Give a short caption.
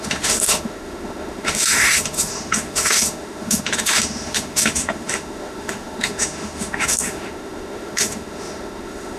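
Saucepan of rice, water and butter heating on a gas burner, giving faint irregular crackles and ticks over a steady low hum.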